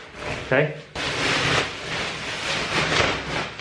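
A plastic trash bag rustling and crinkling as it is shaken and handled, with a brief sharper sound just before the end.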